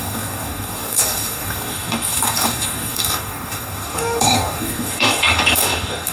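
Last of the water trickling and dripping from a glass bowl into a pot of tomato sambar, with faint scattered ticks, then two sharp clinks of glass and metal kitchenware about four and a half seconds in.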